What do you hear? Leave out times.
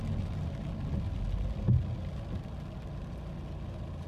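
Inside a car on a wet road: a steady low road-and-engine rumble.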